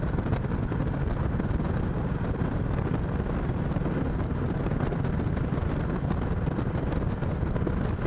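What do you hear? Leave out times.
Chopper motorcycle's engine running steadily on the move, with wind noise buffeting the microphone.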